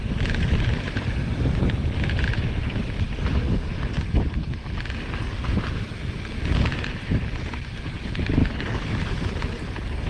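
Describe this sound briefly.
Wind buffeting the microphone of a camera riding on a Marin Alpine Trail XR mountain bike as it rolls down a dirt trail, with tyre and trail noise and scattered knocks as the bike goes over bumps.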